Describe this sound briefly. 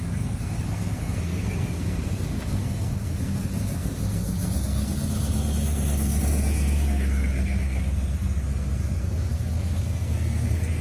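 Classic car engines running at low speed in slow street cruising traffic.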